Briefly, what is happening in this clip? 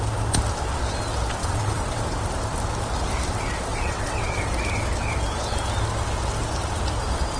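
Steady rain falling.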